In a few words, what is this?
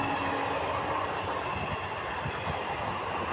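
train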